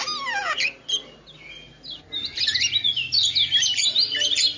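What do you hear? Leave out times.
Javan myna singing: a few quick descending whistled notes, a short lull.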